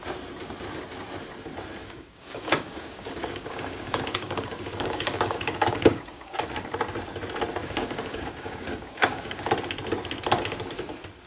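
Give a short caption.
Atlas 10F lathe carriage cranked along the bed by its handwheel.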